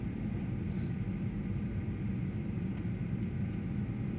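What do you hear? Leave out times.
Steady jet engine and airflow noise inside the cabin of a Boeing 737 airliner descending to land: a deep, even rumble with faint steady whine tones above it.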